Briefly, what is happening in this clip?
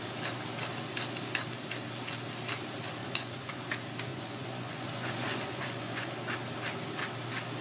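Thick pork steak on a hot steel teppanyaki griddle with a steady sizzling hiss, while salt and pepper grains land on the steel in many quick light ticks.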